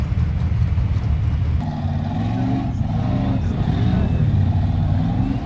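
A steady low engine rumble; about two seconds in, a formula off-road buggy's engine revs hard as it climbs a dirt hill, its pitch rising and dipping repeatedly.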